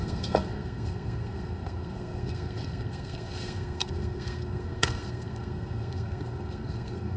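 Vinyl electrical tape being handled and wrapped around the cut ends of the trailer's electric-brake wires to cap them off: a few sharp small clicks and a short raspy peel about three and a half seconds in, over a steady low hum of room noise.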